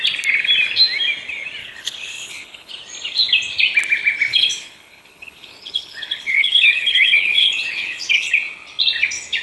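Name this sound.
bird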